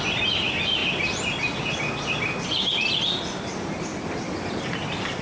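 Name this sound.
bird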